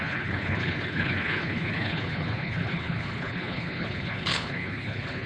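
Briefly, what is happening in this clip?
Steady background hum and hiss.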